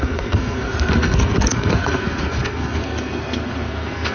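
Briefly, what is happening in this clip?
Handling noise from a plastic-wrapped DVD box set and the phone held close to it.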